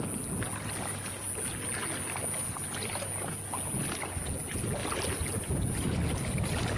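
Outdoor ambience: gusts of wind buffeting the microphone, strongest near the end, over a steady high-pitched hiss and scattered light ticks.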